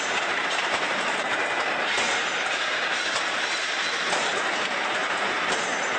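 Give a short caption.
Steel-bar cutting and handling machinery running: a steady dense metallic noise with scattered sharp clinks of steel on steel.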